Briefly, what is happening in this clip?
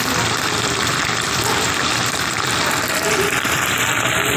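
Chunks of meat and potato sizzling in a pan of thick sauce: a steady, crackling sizzle.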